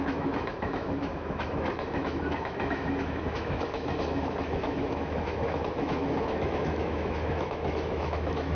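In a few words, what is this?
passenger train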